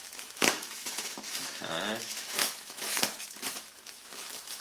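Plastic mailer bag crinkling and rustling as it is pulled and torn open by hand, with a few sharp crackles of the plastic.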